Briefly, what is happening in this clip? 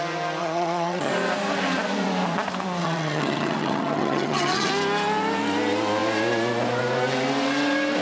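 Super GT race cars accelerating one after another out of a slow hairpin. Their engines rev up through the gears, the note dropping back at each upshift, and several cars overlap.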